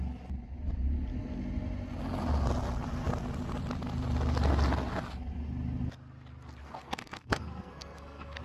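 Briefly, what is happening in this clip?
A car tyre rolls slowly over packaging and crushes it: plastic air pillows, a Nutella & Go cup and a Pringles tube crackle and give sharp pops over the car's steady low engine hum.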